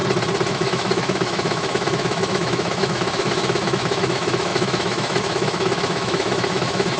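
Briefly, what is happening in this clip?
CNY portable computerized embroidery machine running steadily, its needle stitching a design while the hoop carriage moves the material under it.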